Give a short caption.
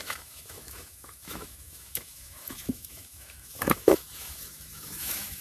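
Rustling and snapping of dry twigs and leaf litter as someone pushes through a tangled thicket.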